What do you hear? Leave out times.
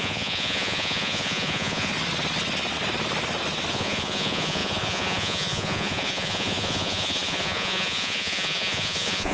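UH-60 Black Hawk helicopter running on the ground with its rotor turning: a steady turbine whine over rotor noise.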